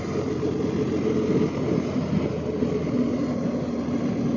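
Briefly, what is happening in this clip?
BMW R-series GS motorcycle's boxer-twin engine running steadily while riding.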